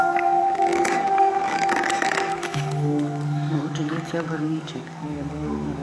Tisto sončno popoldne sem s prijateljico v centru Nove Gorice snemal sejo Bioloških Ritmov in Signalov Goriških Vrtnic. Ritmi in frekvence so se skozi čas spreminjale, kar nama je lepo dalo vedet v kakšnem vzdušju so takrat bile vrtnice. Posnetek v živo je dolg priblizno eno urco, uraden posnetek (brez zvokov okolice, zivali, ljudi in avtomobilov) bo naknadno tudi še objavljen v boljši studijski zvočni kvaliteti.
Več informacij o poteku snemanja in strukturah Bioloških Ritmov Vrtnic iz tistega popoldneva bodo še naknadno objavljene tudi na moji spletni strani..
Slovenija, 4 August, ~17:00